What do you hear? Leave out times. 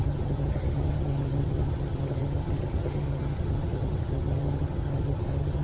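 Steady low background rumble with a faint hum, no distinct events.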